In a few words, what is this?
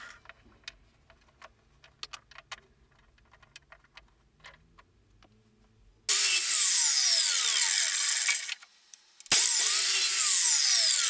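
mitre saw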